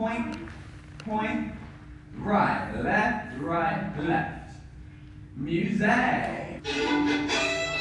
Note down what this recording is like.
Recorded in The Queens Room on board the Queen Mary 2 while crossing The North Atlantic bound for New York. Recorded with a Mix Pre 3 using 2 Beyer lavaliers.